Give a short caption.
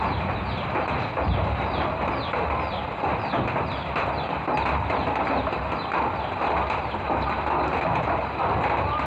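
Birds chirping repeatedly, in short falling calls, over a steady wash of light rain.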